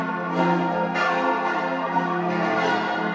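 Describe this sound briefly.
Large swinging church bells from a four-bell peal cast by Rüetschi of Aarau in 1904, tuned F, A, c, f to an F major chord, with the heaviest bell over 8 tonnes.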